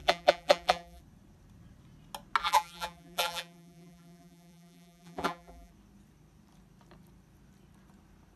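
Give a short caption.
Manual hand-cranked vegetable chopper (red plastic and stainless steel) at work: a rough grinding as its blades chop tomato, potato and green chilli.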